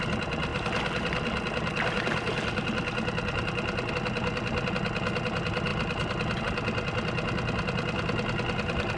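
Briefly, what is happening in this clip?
Small outboard motor running steadily at low speed, an even mechanical rattle that holds unchanged throughout.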